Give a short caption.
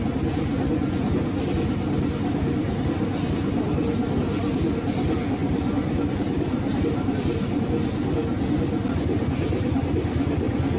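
Large stationary engine running steadily, with a regular beat.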